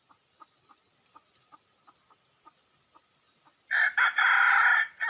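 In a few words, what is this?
rooster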